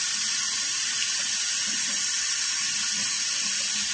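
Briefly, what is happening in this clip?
A tap running steadily, the stream splashing over a brass photoetch fret held in gloved fingers as Brasso residue is rinsed off it.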